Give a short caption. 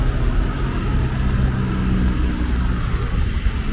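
Road traffic: cars driving past, their engine notes rising and falling over a steady low rumble, which swells louder late on.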